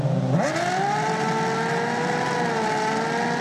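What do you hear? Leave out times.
Formula One car engine at racing revs, its pitch gliding up and down.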